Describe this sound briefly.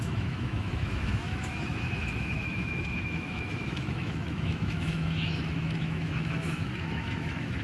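Busy street ambience.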